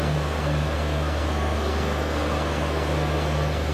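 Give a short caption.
EMD GT46PAC (WDP4D) diesel-electric locomotive's two-stroke diesel engine running at the platform with a loud, deep, steady throb.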